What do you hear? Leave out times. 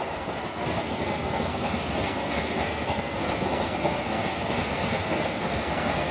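Freight train of open wagons and tank wagons rolling past close by, a steady rumble of wheels clattering over the rail joints.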